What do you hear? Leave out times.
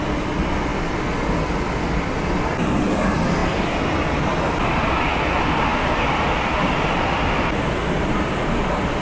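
Tesla Model 3's cabin blower running at maximum for the windshield defrost: a steady, even blowing of air.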